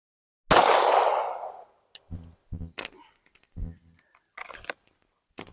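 A single 9 mm pistol shot from a Glock 19 firing a Federal Hydra-Shok hollow point, about half a second in, with an echo that fades over about a second. A few faint knocks follow.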